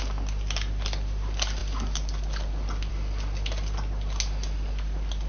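Scattered faint clicks and crinkles of a chocolate bar's foil wrapper being handled and unwrapped, over a steady low hum.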